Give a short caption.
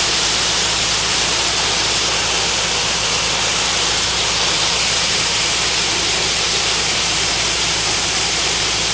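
Mini combine harvester running as it cuts wheat: a steady engine hum under a loud, even hiss.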